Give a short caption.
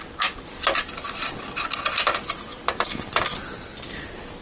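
Hands handling the parts of an astronomy filter wheel and small hardware on a wooden table: irregular clicks, taps and clinks of hard parts being picked up and set down, with intermittent rustling.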